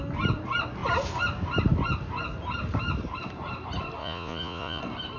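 California sea lions barking: a long, steady run of repeated honking barks, about three a second.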